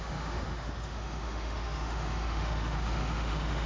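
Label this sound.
car exhaust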